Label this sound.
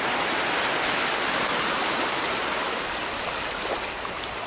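water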